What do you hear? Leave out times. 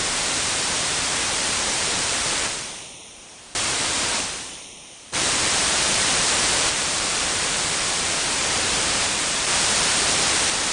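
Loud, steady hiss of white noise from an RTL-SDR receiver's FM demodulator tuned near 98.5 MHz, with no station audio coming through.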